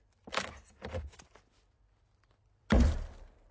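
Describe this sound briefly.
A hollow tree trunk being chopped.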